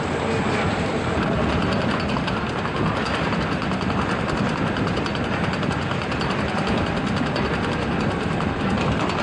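Potato sorting conveyor running: a steady machine rumble with a constant fine clatter of potatoes rolling over the rollers.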